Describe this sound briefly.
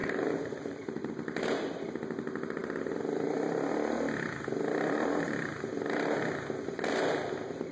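Honda CBR250R single-cylinder engine breathing through a Leo Vince GP Corsa slip-on exhaust: it fires up, settles into a steady idle.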